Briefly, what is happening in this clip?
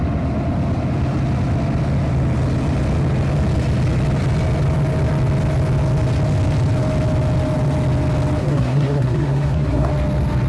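Diesel freight locomotive of a passing train running loud and steady, with its freight cars rolling on the rails behind it.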